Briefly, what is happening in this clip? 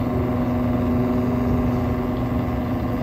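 Running desktop computer: steady hum of its CPU cooler fan and spinning Seagate Barracuda hard drive.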